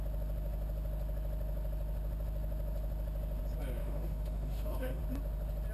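Rally car engine running steadily at a standstill, heard loud and low from inside the cabin.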